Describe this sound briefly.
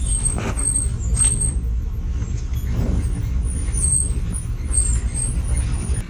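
Open safari jeep driving along a rough dirt track: a steady low engine and road rumble.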